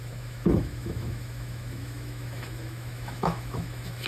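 Coconut curry sauce simmering faintly in a frying pan over a steady low hum, broken by two sharp knocks: a loud one just under a second in and a softer one near the end.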